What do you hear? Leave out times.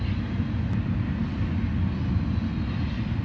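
Freight train rolling past: a steady, deep rumble of wheels on rail, with faint high tones coming and going.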